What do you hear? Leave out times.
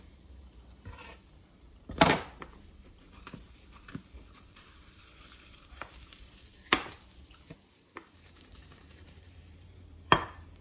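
A knife knocking sharply against a wooden cutting board while a burger bun is sliced.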